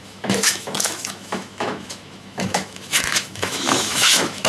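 Pages of a glossy instruction magazine being turned and flattened by hand: a string of short paper rustles and crinkles, loudest about four seconds in.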